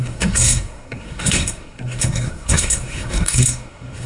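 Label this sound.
hand saw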